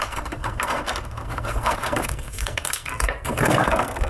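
Clear plastic packaging tray crinkling and clicking as it is handled, an uneven run of rustles and sharp clicks that grows busiest near the end.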